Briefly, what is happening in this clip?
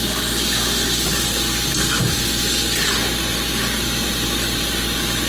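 Kitchen tap running steadily into a sink.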